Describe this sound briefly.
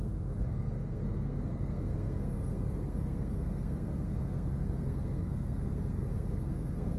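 Peterbilt 579 semi-truck's diesel engine and road noise droning steadily inside the cab while cruising on the highway.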